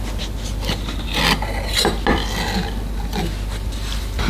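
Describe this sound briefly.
Metal offset spatulas scraping and rubbing against the board and parchment.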